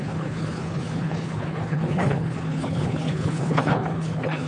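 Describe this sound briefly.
SANY hydraulic excavator's diesel engine running steadily under working load as the boom and bucket move, with a few sharp metallic clanks scattered through.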